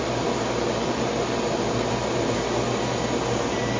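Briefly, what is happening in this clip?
Steady background hiss and hum of room noise, like a running fan, with no distinct event standing out.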